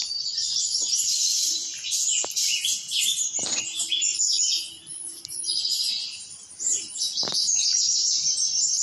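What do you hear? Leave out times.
Many small songbirds chirping and twittering in bouts with short pauses, the soundtrack of a bird video played through a television's speakers, with a few faint clicks.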